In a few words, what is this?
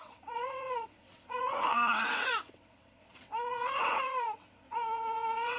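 baby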